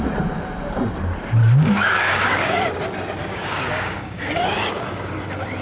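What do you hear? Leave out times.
Electric radio-controlled cars' motors whining, the pitch rising and falling as they speed up and slow down, over the hiss of small tyres on asphalt.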